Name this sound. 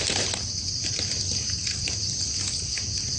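insects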